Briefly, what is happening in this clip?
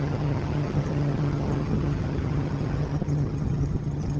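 Steady low rumble of wind on the microphone of a camera mounted outside a moving car, mixed with the hiss of tyres and passing traffic.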